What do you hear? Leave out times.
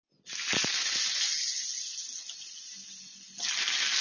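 Cut pieces of elephant foot yam (ol) sizzling steadily as they fry in hot mustard oil in an iron kadhai.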